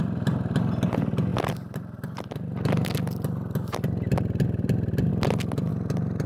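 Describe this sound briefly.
A motor vehicle engine running.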